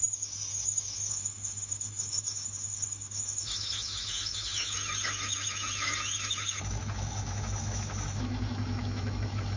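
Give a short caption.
Metal lathe turning a brass bar down with a cutting tool: a high-pitched cutting noise over the steady hum of the running lathe.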